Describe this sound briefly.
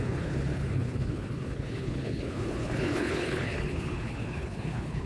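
City road traffic: a steady low rumble of engines and tyres.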